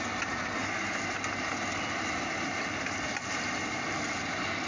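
Tomato vadas sizzling as they deep-fry in a large iron kadhai of hot oil, over a steady low rumble.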